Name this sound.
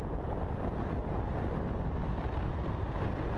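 car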